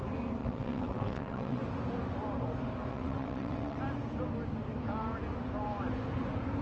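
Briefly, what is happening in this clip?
Several street stock race cars running laps of a dirt speedway oval, engines rising and falling in pitch as they pass, with an indistinct voice over the top.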